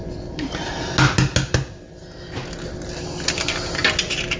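Light kitchen clicks and clinks. A handful of sharp clicks comes a little over a second in, then a quicker run of small clinks near the end as a glass measuring jug holding cracked eggs and a metal spoon is handled.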